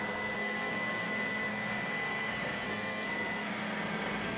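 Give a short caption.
Helicopter heard from inside the cabin in flight: a loud, steady drone of engine and rotor, with a high whine held on one pitch.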